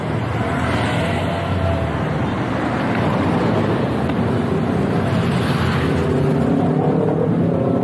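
Yamaha Aerox S scooter riding along with traffic around it: a steady mix of engine and road noise, the engine note rising and getting louder over the last couple of seconds as it speeds up.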